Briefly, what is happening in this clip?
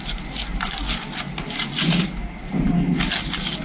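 Light metallic clicks and scrapes of a steel feeler-gauge set as its thin blades are fanned out and handled, a few at a time.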